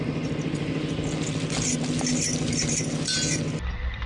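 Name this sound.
motor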